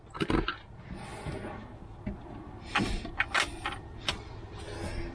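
A handful of scattered clicks and knocks from someone handling things at wooden cabinets while fetching a screwdriver, the sharpest a little before three and a half seconds in.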